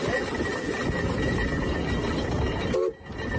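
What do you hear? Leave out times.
Giant 1905 steam traction engine working hard under load.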